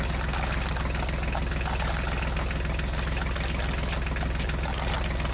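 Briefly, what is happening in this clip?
Steady, low engine drone like a tractor idling, with faint ticking over it, as the toy tractor drives along.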